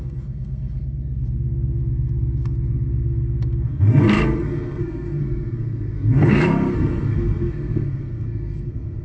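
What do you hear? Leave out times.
Ford Mustang GT's 5.0 Coyote V8 running steadily.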